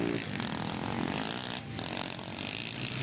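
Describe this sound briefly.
Racing quad (ATV) engines revving, several at once, their pitch rising and falling again and again as the riders open and close the throttle through the corners.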